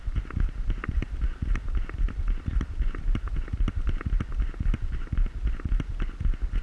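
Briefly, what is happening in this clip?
A Pointer's trotting gait jostling a camera mounted on its back.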